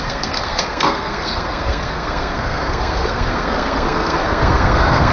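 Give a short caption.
Wind buffeting the microphone of a camera riding on a moving road bike, a loud low rumble.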